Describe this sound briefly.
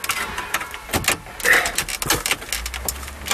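Wire radio removal keys clicking and scraping as they are pushed into the release holes of a Ford F-150's factory radio and worked to free its retaining clips: an irregular run of small metallic clicks and rattles.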